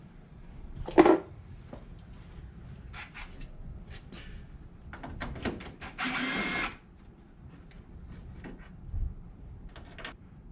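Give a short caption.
Cordless drill-driver run in about ten short bursts, each spinning up and stopping, as it backs out the fasteners holding the lower front lamps of a 1995–2000 Chevy Tahoe. A few light clicks and knocks come between the bursts.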